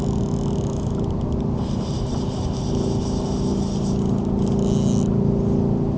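Steady low hum of a running motor, with a higher hiss that comes and goes several times.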